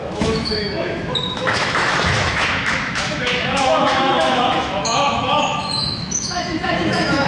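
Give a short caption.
Basketball game on a hardwood gym court: the ball bouncing, sneakers squeaking and players calling out to each other, all echoing in a large hall.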